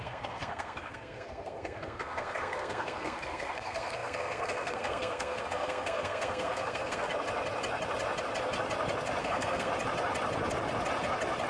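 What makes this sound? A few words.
tractor engine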